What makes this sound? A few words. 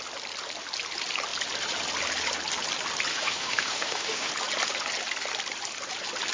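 water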